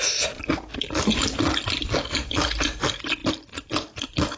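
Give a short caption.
Close-miked crunching and chewing of a deep-fried breaded cheese pork cutlet (cheese tonkatsu), with many quick crisp crunches of the fried crust.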